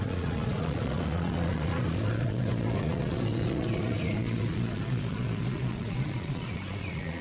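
A motor vehicle's engine running close by, a steady low hum that grows louder for about three seconds and then slowly fades, as a passing vehicle does. A few faint, short, falling high chirps sound over it.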